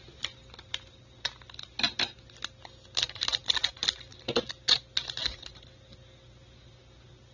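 Light, irregular clicks and taps of trading cards and fingertips being handled on a hard glossy surface, in a quick run that stops about five and a half seconds in.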